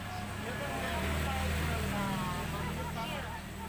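A motorcycle engine passing close by, growing louder to a peak about one and a half seconds in and then fading away, with people talking over it.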